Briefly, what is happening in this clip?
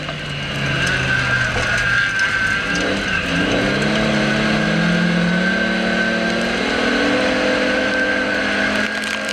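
Jaguar banger race car's engine heard from inside the stripped cabin, revving up and dropping back again and again as it races.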